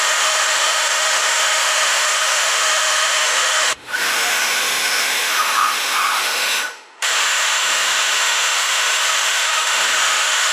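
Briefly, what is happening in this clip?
Milling machine running an end mill through a block of damascus steel (C45 and 4340).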